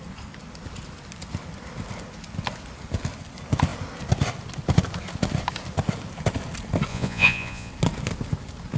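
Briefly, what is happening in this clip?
Horse's hooves beating on a sand arena.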